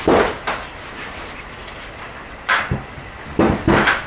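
A few short knocks and handling noises as hands move the square pot of a flower arrangement on the table: one knock about a quarter-second in and two more near the end, with quiet room tone between.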